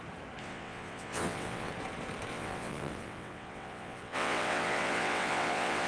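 Running noise inside an HST Mk3 passenger coach at speed, a steady rush of wheel and air noise. About four and a half seconds in it jumps suddenly much louder, as heard in the vestibule by the doors.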